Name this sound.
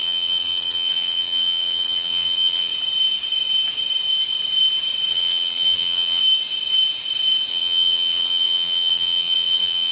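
insects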